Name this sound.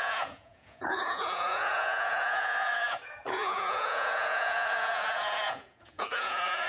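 pig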